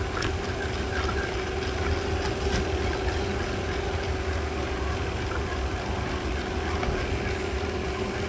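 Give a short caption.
Robot vacuum running: a steady motor hum with a constant tone, and a few light clicks.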